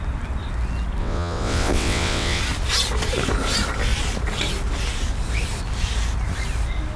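Fishing pole being drawn back, rubbing and scraping as it slides, with one sharp click about two seconds in and a few softer knocks after it.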